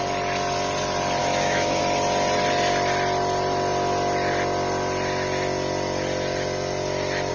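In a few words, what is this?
plaster spray gun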